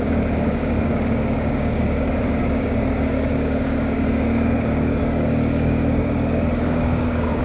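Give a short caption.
BMW R1250GS Adventure boxer-twin engine running steadily at a light cruise in third gear, under a constant rush of wind and road noise.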